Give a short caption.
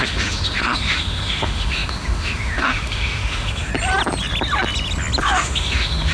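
Mallard ducklings peeping as they feed.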